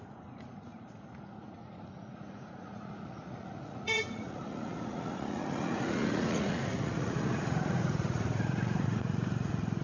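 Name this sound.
vehicle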